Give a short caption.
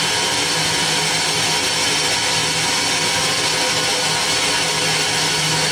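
Loud, unchanging wall of harsh amplified noise from a live experimental set, a dense hiss over a steady low hum with no breaks or beat.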